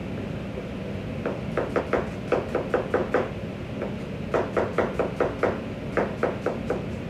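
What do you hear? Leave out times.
Knife chopping vegetables on a cutting board, in quick runs of rapid strokes broken by short pauses.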